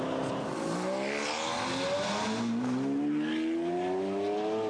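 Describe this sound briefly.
Lamborghini Aventador V12 engines accelerating hard past. The engine pitch climbs, drops at gear changes and holds.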